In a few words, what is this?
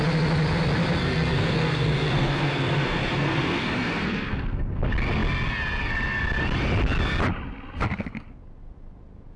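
drone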